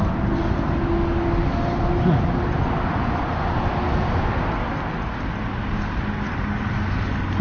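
Steady outdoor background of road traffic and wind on the microphone: a low, even rumble with a faint engine hum in it.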